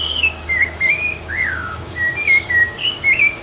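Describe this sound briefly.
Rufous-bellied thrush singing.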